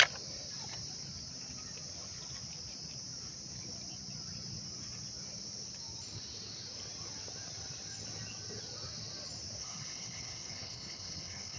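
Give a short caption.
Steady high chirring of insects, crickets or similar.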